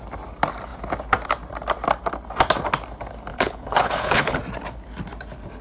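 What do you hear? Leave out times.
Hands opening a Funko Pop cardboard box and pulling out the figure in its clear plastic blister tray: irregular clicks, scrapes and crackles of cardboard and plastic.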